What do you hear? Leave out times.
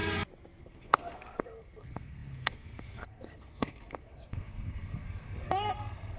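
Players shouting across a cricket field.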